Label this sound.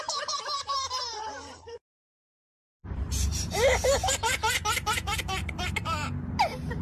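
baby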